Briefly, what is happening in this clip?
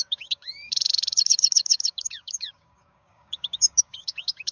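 Wild-caught European goldfinch singing.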